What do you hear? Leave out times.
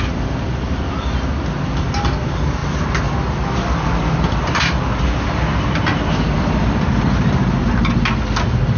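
Street-stall ambience: a steady low rumble with occasional sharp clinks of ceramic bowls and metal utensils being set down on a steel counter.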